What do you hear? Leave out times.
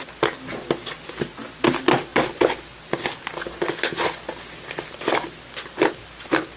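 Hands stretching, squeezing and poking white slime, giving irregular small clicks and crackles as it pulls apart and presses together.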